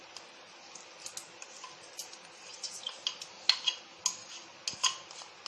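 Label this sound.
plastic tub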